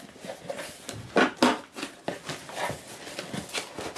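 Cardboard box flaps and a cardboard insert being pulled open and handled, with irregular scrapes and rustles; the loudest scrape comes about one and a half seconds in.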